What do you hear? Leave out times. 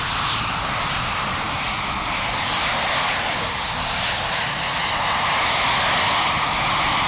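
Canadair CT-114 Tutor jet engines running.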